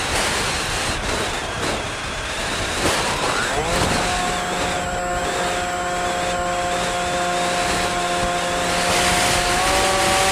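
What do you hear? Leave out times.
Wind rushing over the microphone of a camera on a small aircraft in flight.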